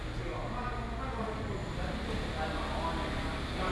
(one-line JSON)
{"title": "北斗紅磚市場, Beidou Township - Walking in the old building market", "date": "2017-04-06 10:33:00", "description": "Walking in the old building market, Traffic sound, sound of the birds", "latitude": "23.87", "longitude": "120.53", "altitude": "40", "timezone": "Asia/Taipei"}